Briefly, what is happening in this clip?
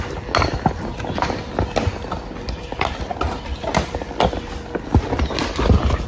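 Horse hoofbeats on a dirt-and-leaf forest trail.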